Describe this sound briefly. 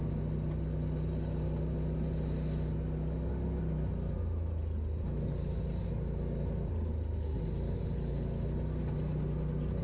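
Side-by-side UTV engine running under way, its pitch rising and falling with the throttle.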